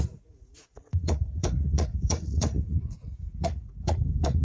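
Hammer blows nailing down a wooden coffin lid, struck in quick runs of about three a second with short pauses between runs.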